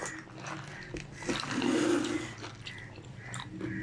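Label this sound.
chewing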